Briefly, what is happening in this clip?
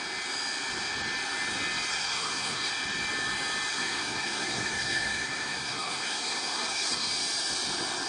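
McDonnell Douglas MD-80-series airliner's rear-mounted Pratt & Whitney JT8D turbofans running at taxi power.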